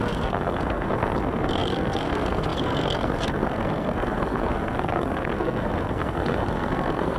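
Steady rush of airflow over the microphone of a camera mounted on a small aircraft in flight.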